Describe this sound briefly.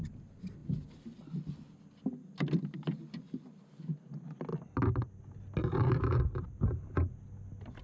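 Knocks and clatter of a plastic fish-measuring board and other gear being handled and set down against a plastic fishing kayak.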